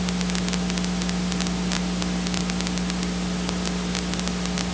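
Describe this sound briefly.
Steady hiss with a constant electrical hum and no other sound: the noise floor of a silent home-movie transfer.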